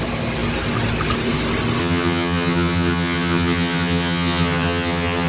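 Steady low background hum and rumble with a constant tone, unchanging throughout.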